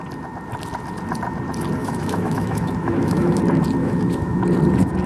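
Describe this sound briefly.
Pembroke Welsh Corgi puppy chewing and gnawing a dried catfish-skin chew, with many small crunches and clicks.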